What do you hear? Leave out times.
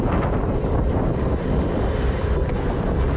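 Wind rushing over the microphone and tyres rolling on a gravel bike at speed: a steady, loud low rumble.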